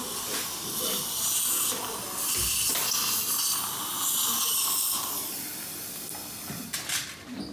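Dental suction (saliva ejector) running in a patient's open mouth: an uneven hiss with slurping surges, which stops about five and a half seconds in.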